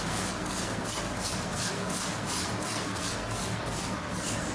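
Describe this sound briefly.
Fingers scrubbing a shampoo-lathered scalp.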